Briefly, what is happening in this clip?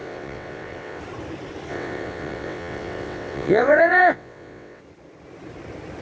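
Sea surf washing over a rocky shore: a steady rushing noise.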